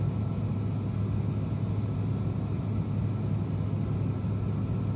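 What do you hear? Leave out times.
Steady cabin noise of an Embraer E175LR climbing out after takeoff, heard from inside the cabin: its GE CF34-8E turbofan engines running with a steady rush of air and a strong, steady low drone.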